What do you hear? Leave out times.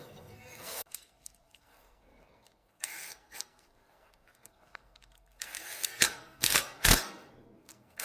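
Irregular knocks, clatter and short scrapes from handling a plastic drain pipe and its fittings, in clusters with brief pauses between them.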